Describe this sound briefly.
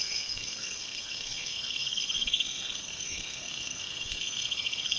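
Night chorus of crickets.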